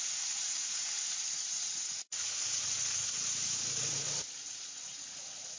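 Spiced pigeon meat frying in oil in a kadai, a steady sizzle as the meat is pushed to one side of the pan at the end of the dry-frying stage. The sizzle cuts out for a moment a little over two seconds in and turns quieter about four and a half seconds in.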